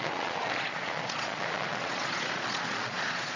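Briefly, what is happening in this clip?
Motocross dirt bike engines revving hard, their pitch rising and falling as riders race through the corners.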